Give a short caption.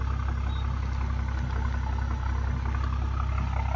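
BMW M340i's turbocharged inline-six idling steadily through a straight-piped exhaust (catted downpipe, rear muffler and valve removed), a loud, even, deep drone from the quad tailpipes.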